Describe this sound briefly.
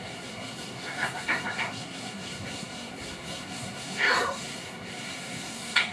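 Green parakeet calling.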